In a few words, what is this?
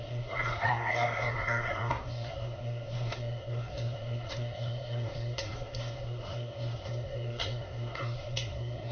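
rooster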